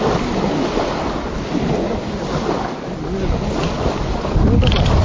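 Wind buffeting the microphone over small waves lapping a pebble shore; a gust makes it louder and rumblier near the end.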